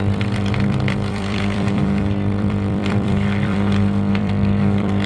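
Electric arc between the carbon electrodes of a homemade mini arc furnace, buzzing steadily with a crackle while it melts metal in the crucible. Near the end the arc drops out for a moment and comes back with a loud crackling burst.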